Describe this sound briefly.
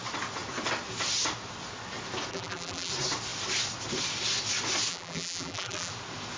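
A hand brushing and rubbing across a plastic cutting mat, gathering up snipped-off bits of component lead, with scattered light rustles and small clicks.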